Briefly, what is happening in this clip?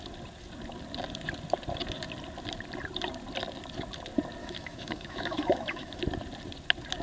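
Underwater sound of a reef picked up by the camera.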